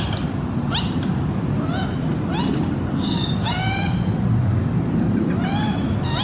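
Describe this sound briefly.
Birds calling.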